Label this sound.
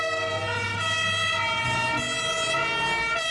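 fire engine siren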